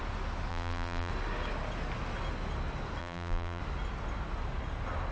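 Steady city street traffic noise with a constant low rumble.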